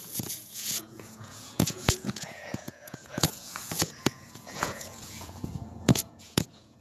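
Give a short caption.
Handling noise close to the microphone: irregular knocks, clicks and rustling as the recording device is moved about and covered, with a few sharper knocks standing out.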